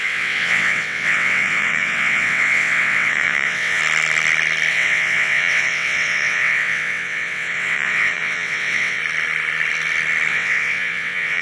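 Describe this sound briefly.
Diesel engines of a combine harvester and the rice-laden tractor it tows, working hard under load in deep mud.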